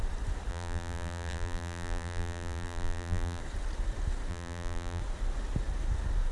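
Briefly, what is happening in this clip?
Fast-flowing river rushing over rocks in a steady roar, with wind buffeting the microphone.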